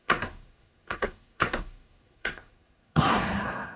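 A handful of faint, scattered computer keyboard keystrokes, then a breath let out as a sigh near the end.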